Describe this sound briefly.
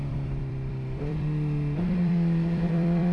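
Suzuki GSX-R1000's inline-four engine running under load while riding.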